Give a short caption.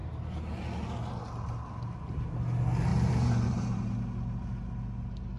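Steady low hum of a car's engine and cabin while it sits in slow traffic.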